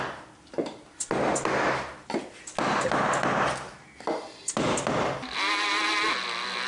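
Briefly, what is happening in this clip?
Repeated knocks and taps of a rubber mallet tapping glued wooden laminations against a curved wall, with plastic sheeting rustling as it is handled.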